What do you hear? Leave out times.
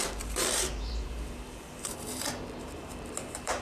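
Brass reeds being pulled from a reed organ's reed cells with a hooked reed puller and pliers.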